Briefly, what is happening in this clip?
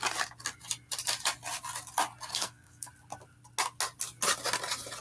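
Papers and small items being handled and packed close by: irregular rustling, clicking and light clattering in short bursts with brief pauses.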